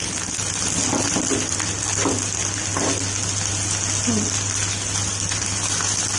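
Masala-coated raw banana slices shallow-frying in oil in a nonstick pan: a steady sizzle with fine crackling, and a few light scrapes and taps from the turner as the slices are flipped. The sizzle cuts off abruptly near the end.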